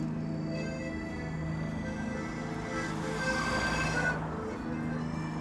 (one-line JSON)
{"title": "Pont d'Arcole, Paris, France - Accordion", "date": "2016-09-23 16:00:00", "description": "A very young tramp is playing accordion on the pont d'Arcole.", "latitude": "48.86", "longitude": "2.35", "altitude": "30", "timezone": "Europe/Paris"}